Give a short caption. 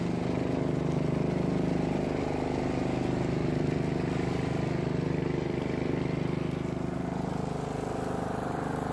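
Craftsman Yard Bug DRM500 riding mower's 10 hp engine running steadily while mowing, its note wavering slightly now and then. It runs smoothly on a newly replaced carburetor, after the dirty old carb had it running rich and stalling.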